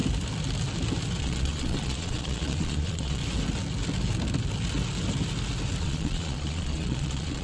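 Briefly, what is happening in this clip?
Heavy rain falling on a car's roof and windshield, heard from inside the cabin, over the steady low rumble of the car driving on a wet road.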